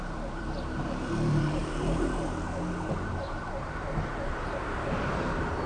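Urban street noise: a steady traffic rumble, with a low engine hum that swells briefly about a second in.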